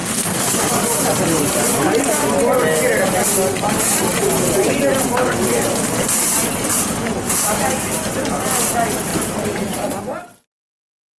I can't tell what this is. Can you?
Soundscapes > Urban
Carrito percusion Feria de Salto Montevideo
A cart that moves fruits and vegetables at the Feria de Salto local market. A vibrant open-air market where you can find everything from fresh produce to antiques, reflecting the local culture and traditions. Recorded with a Tascam DR 03.
street, uruguay, people, montevideo, percussion, market, urban